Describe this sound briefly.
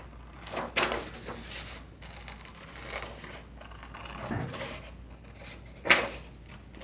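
Scissors snipping through a sheet of construction paper, cutting out a traced shape: a faint, irregular run of snips and paper rustles.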